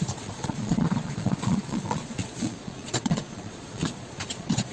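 Screwdriver turning a screw through an RC buggy's aluminium chassis plate into a plastic suspension mount. Irregular small clicks and soft knocks come from the tool and parts being handled, with several sharper ticks in the second half.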